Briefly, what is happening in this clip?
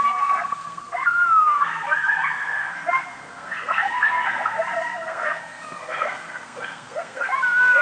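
A pack of coyotes howling and yipping together, many voices overlapping with long held wails and short quick rising and falling calls, coming from several directions at once.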